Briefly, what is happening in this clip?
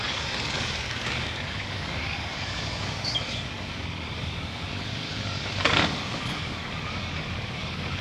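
Several motorcycles riding slowly past at low revs, their engine notes rising and falling as riders blip the throttle, with other bikes running in the background.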